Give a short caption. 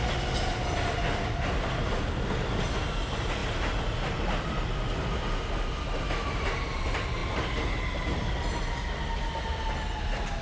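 New York City subway train of R160 cars pulling into an elevated station, with a heavy steady rumble and a run of wheel clicks over rail joints. Its motor whine falls steadily in pitch as the train brakes to a stop.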